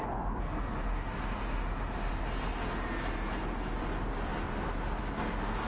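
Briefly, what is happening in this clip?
Audi A3 Sportback driving on a road, its engine note climbing in short rising sweeps as it accelerates, over tyre and road noise.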